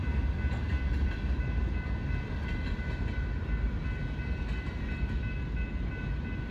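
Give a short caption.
Freight cars of a long BNSF manifest train rolling past.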